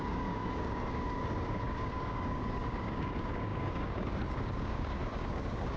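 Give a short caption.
Sodi SR5 rental go-kart engine running hard at racing speed, its pitch wavering a little up and down through the corners. It sits over a constant rumble of wind and road noise.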